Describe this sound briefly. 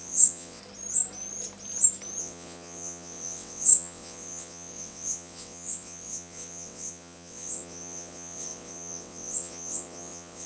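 Nestling canary begging for food.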